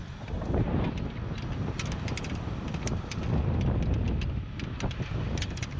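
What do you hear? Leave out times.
Wind buffeting an open-air camera microphone, a steady low rumble, with many irregular sharp clicks and ticks from gear being handled.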